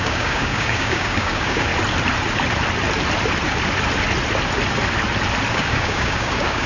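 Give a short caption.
Heavy mountain stream: a steady, unbroken rush of fast-flowing water.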